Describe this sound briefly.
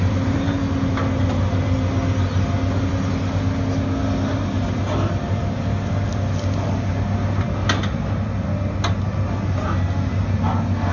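Heavy diesel excavator engine running steadily under load while it digs out a tree stump, with scattered sharp cracks and snaps of roots and wood breaking.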